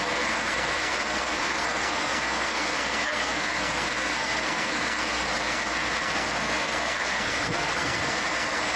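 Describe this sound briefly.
Steady hiss of an open audio line.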